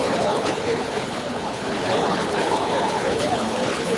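A crowd of people talking and calling out at once, no single voice clear, with a few sharp clicks near the start.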